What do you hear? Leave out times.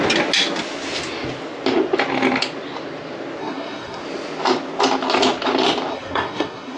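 Scattered sharp clicks and metallic clinks of hand tools and mounting clips working against a stainless steel sink set in a wooden countertop.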